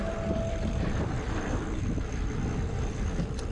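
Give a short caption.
Mountain bike riding down a dirt trail: steady low rumble of wind buffeting the camera mic and tyre noise.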